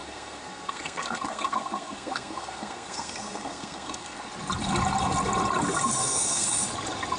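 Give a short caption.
Scuba diver's exhaled bubbles bubbling underwater, faint.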